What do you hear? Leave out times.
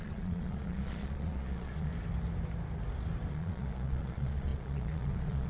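Wind rushing over the microphone of a moving bicycle on a paved path, with a steady low hum underneath that slowly drops in pitch.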